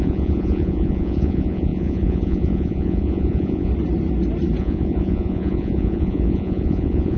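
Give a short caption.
Steady low rumble inside a parked airliner's cabin while a deicing truck sprays the wing.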